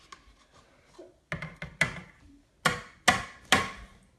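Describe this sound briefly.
Kitchen utensils and containers knocking and clattering.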